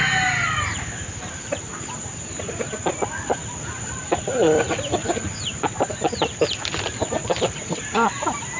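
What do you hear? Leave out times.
Gamefowl roosters crowing.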